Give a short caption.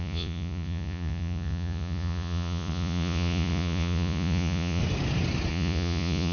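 Road traffic at an intersection: motorcycle and car engines running.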